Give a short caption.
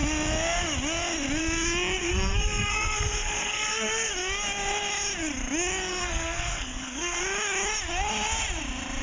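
Two-stroke glow-fuel nitro engine of a GS Storm 1/8-scale RC buggy, revving up and down constantly as the car slides and spins on snow.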